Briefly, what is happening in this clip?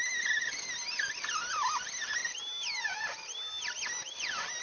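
Dremel rotary tool with a cutoff wheel cutting through a plastic grille, its high whine swooping up and down quickly as the wheel bites and frees in sped-up footage.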